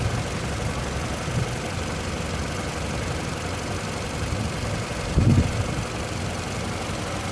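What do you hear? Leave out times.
Toyota Camry 2.4-litre four-cylinder (2AZ-FE) engine idling steadily, heard close with the bonnet open. A few brief low thumps stand out over it.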